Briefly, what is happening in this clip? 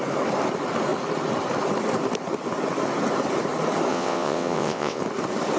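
Lionel Polar Express toy train running steadily around its track: a continuous whir and rumble of the electric motor and wheels on the rails, with faint scattered clicks. It is heard close up, from a camera riding with the train.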